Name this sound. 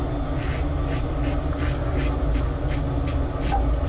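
safety razor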